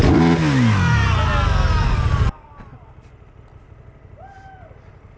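KTM Super Duke GT's V-twin engine revved hard, its pitch falling as the revs drop back, loud. It cuts off suddenly about two and a half seconds in to a much quieter steady engine rumble.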